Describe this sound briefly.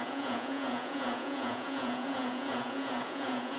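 Vitamix high-power blender motor running at speed, puréeing eggplant, red chilies and onion with their cooking water into a smooth paste. A loud, steady whine that wavers slightly in pitch as the thick purée churns.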